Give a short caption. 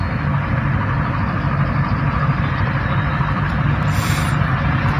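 Diesel engine of a PHA-20 diesel-electric locomotive approaching slowly: a steady low rumble that grows gradually louder.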